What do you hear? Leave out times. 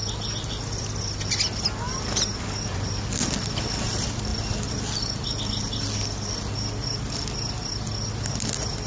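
A steady, fast-pulsing insect trill like a cricket's, with short bird chirps scattered throughout.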